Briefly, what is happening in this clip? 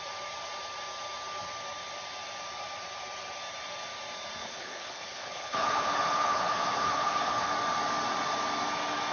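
Hand-held hair dryer blowing steadily, with a thin whine over the rush of air.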